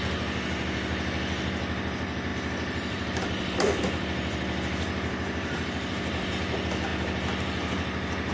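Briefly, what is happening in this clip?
A steady background hum from an unseen machine.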